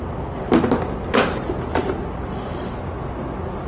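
A few short knocks and handling noises as a black carrying case is lifted out of its cardboard box and set down on a tiled floor, the sharpest knock a little over a second in.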